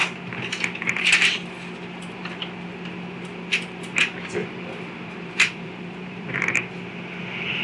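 Brown paper bag rustling and crackling in irregular bursts, with sharp clicks, as small items are taken out of it and handled; a longer rustle comes near the end. A steady low hum runs underneath.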